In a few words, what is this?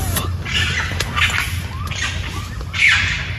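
animals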